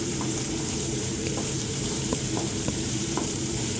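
Tomato masala frying gently in mustard oil in a kadai, a soft steady sizzle, while a spatula stirs it with scattered light scrapes and taps against the pan. The tomatoes are cooked down, with the oil separating.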